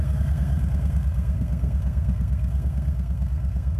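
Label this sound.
motorcycle engine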